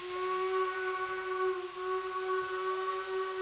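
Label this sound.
steam whistle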